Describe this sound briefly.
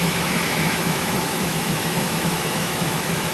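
Scania N230UB single-deck bus under way, heard from inside: a steady engine drone over road and body noise.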